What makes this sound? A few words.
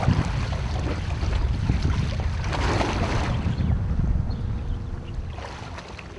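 water splashing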